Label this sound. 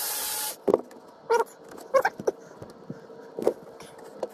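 cordless drill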